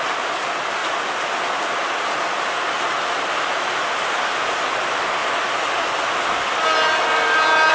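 Heavy rain falls steadily on the platform and track. About six and a half seconds in, an approaching WDG4 diesel locomotive sounds its horn for about a second, louder than the rain.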